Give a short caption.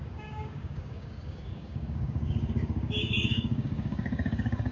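A motor vehicle engine running close by.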